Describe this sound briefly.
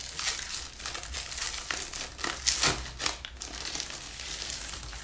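Packaging crinkling and rustling in irregular crackles as an e-reader is unwrapped and lifted out of its box.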